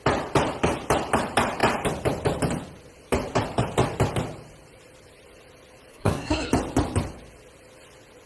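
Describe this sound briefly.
Hand hammer striking the steel body panel of a Toyota Hilux pickup: panel-beating to straighten crash-damaged bodywork by the front door pillar.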